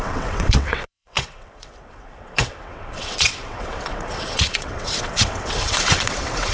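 A series of sharp knocks at irregular intervals, about half a dozen, over a low, rough background noise. The sound cuts out completely for a moment about a second in.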